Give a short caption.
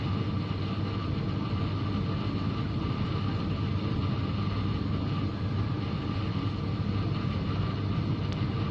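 Steady electric hum of running aquarium equipment: a low hum with a higher held tone over an even hiss, unchanging throughout.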